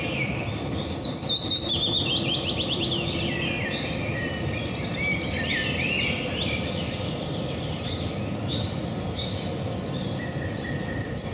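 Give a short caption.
Songbirds singing outdoors.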